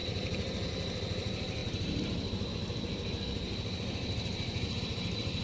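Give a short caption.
An engine idling steadily, a fast even low pulse, with a thin steady high whine above it.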